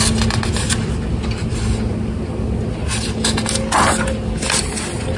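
Pages of a picture book being turned by hand: a few soft paper rustles and light clicks about three to five seconds in, over a quiet room with a faint steady hum.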